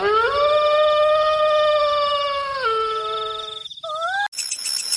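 A long drawn-out howl that rises at the start, holds one steady pitch for a couple of seconds, then drops lower before fading out. A short rising cry follows about four seconds in.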